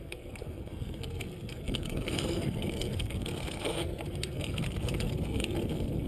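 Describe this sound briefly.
Mountain bike riding a dirt singletrack: knobby tyres rolling over dirt, with the bike rattling and knocking over bumps and wind rushing across the microphone.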